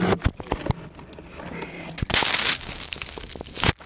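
Close handling noise on a GoPro camera: crackling rustles of dry grass against it and scattered knocks and clicks on the housing, in irregular bursts as the model is lifted out of the grass.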